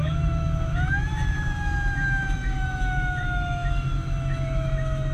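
Fire engine siren on a responding tanker, heard from inside the cab: it winds up quickly near the start, then slowly falls in pitch. A quick chirp repeats about twice a second, over the steady drone of the truck's engine and road noise.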